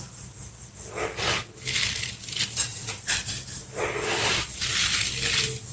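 Spoonfuls of sugar being scooped and tipped from a steel spoon into a pot of milk: a few faint, soft granular rustles.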